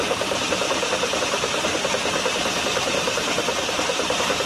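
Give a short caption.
Metal lathe running steadily with its four-jaw chuck spinning, as a small boring bar is fed into a drilled hole to square out and flatten its tapered bottom.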